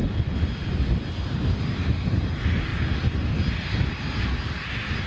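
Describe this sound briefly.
Twin GE Honda HF120 turbofans of a HondaJet HA-420 whining at taxi power, several high tones drifting slightly in pitch as the jet turns, over a continuous low rumble.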